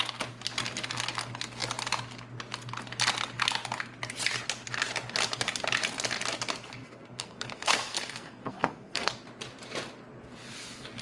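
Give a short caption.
Thin plastic wrapping crinkling and crackling in irregular bursts as it is pulled off a stack of paper planner inserts, with a steady low hum underneath.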